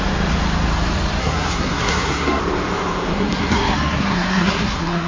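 An engine running steadily, with one sharp knock near the end.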